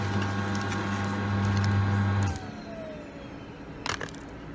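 A small electric fan humming steadily, switched off about two and a half seconds in, its motor whine falling as it spins down. A sharp crackle of sandwich wrapping paper follows about four seconds in.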